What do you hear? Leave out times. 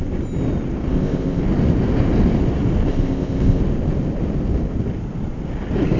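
Wind rushing over the camera microphone in gliding flight: a steady low rumble.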